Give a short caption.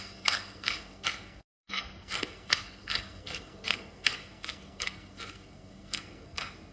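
Pepper mill being twisted to grind black pepper.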